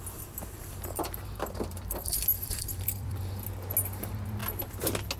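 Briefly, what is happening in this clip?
Keys jangling in hand, with scattered knocks and clicks from footsteps and handling, over a steady low rumble.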